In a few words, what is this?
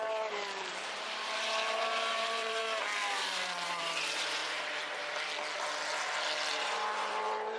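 race car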